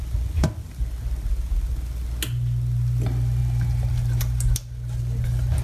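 Silicone spatula stirring ketchup sauce in oil in a steel saucepan, giving a few light taps and scrapes against the pot. Under it runs a steady low hum, which grows stronger about two and a half seconds in.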